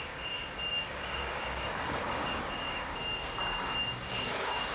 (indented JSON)
{
  "title": "Da'an District, Taipei - The entrance to the park",
  "date": "2012-02-06 11:30:00",
  "description": "Across the garage noise, traffic noise, Sony ECM-MS907, Sony Hi-MD MZ-RH1",
  "latitude": "25.02",
  "longitude": "121.55",
  "altitude": "24",
  "timezone": "Asia/Taipei"
}